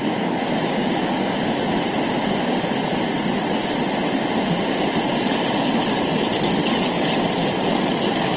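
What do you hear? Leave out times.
Fast mountain river rushing over boulders and through a small cascade: a steady, unbroken rush of water.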